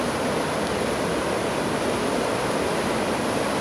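Steady, even rushing noise of woodland ambience, with no distinct events.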